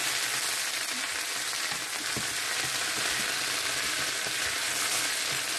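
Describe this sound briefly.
Chinese kale (kana) stir-frying in a nonstick wok: a steady sizzle, with a few knocks and scrapes of the wooden spatula against the pan.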